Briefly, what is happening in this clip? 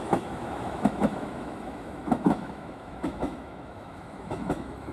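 JR Hokkaido KiHa 40 diesel railcar passing through the station, its engine running and its wheels clicking sharply over rail joints.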